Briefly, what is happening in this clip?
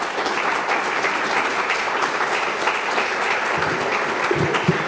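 Audience applauding: the clapping starts abruptly and holds steady.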